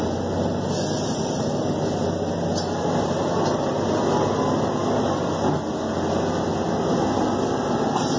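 Steady engine and road noise inside the cabin of a moving city transit bus, with a low hum underneath.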